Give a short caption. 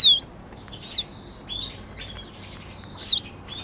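Canary fledgling calling.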